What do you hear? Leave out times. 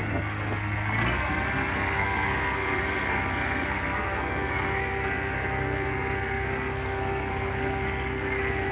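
Bobcat skid-steer's engine running steadily.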